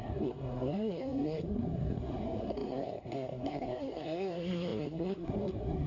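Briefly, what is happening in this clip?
Yamaha 125cc two-stroke motocross bike engine at race pace, revving hard with its pitch repeatedly climbing through the gears and dropping when the throttle is rolled off for jumps and corners.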